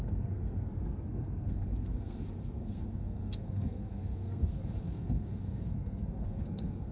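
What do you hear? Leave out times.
Car driving at town speed, heard from inside the cabin: a steady low rumble of engine and tyres on the road, with a few faint isolated clicks.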